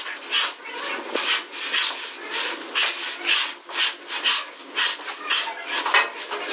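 A plastering trowel scraping over a wet cement floor screed in short, even strokes, about two a second.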